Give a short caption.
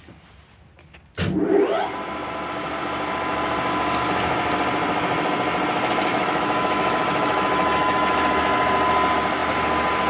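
1K62 screw-cutting lathe starting up.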